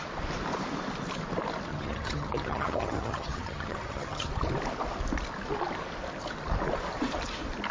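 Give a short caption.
Kayak paddling on a river: the paddle dipping and splashing, with irregular small drips over a steady water hiss. Occasional low rumbles of wind on the microphone.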